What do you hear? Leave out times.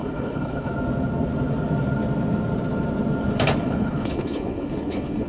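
Tram running along its tracks, heard from inside the driver's cab.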